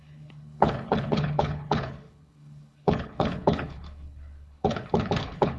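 Rapid knocking in three quick runs of four or five knocks each, over a low steady hum.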